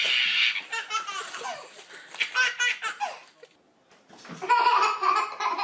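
A baby laughing hysterically in bouts of belly laughter, the longest a run of rhythmic 'ha-ha' pulses starting about five seconds in.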